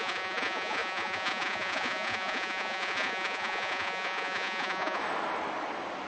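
Steady rushing noise of an automated parking tower's lift platform moving through its shaft, easing off a little near the end.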